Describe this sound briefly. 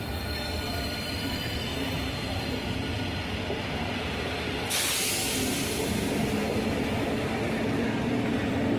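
Renfe Cercanías class 446 electric multiple unit, two units coupled, running past along the platform. Its wheels rumble, and a motor whine slowly rises in pitch as it gathers speed.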